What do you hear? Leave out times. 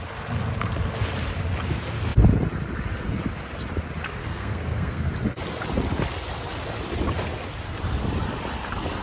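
Wind buffeting the microphone over the rush and splash of water along a Hobie 16 catamaran's hulls under sail.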